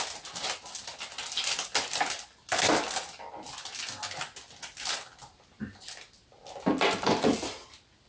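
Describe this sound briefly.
Thin plastic bread wrappers and a plastic tray crinkling and rustling as they are handled, in irregular bursts with short pauses.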